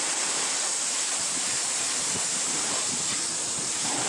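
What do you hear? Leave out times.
Power washer jet spraying water against a car's interior door trim and seat, a loud, steady hiss.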